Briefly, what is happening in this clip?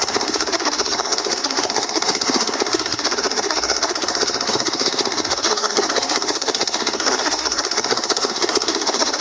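Heavy water gushing from a tube-well outlet pipe and splashing into a concrete tank, with a fast, steady mechanical knocking underneath.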